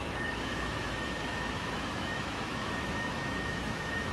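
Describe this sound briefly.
Cabin noise of a Honolulu Skyline metro train running between stations: a steady rumble with a thin steady high whine over it.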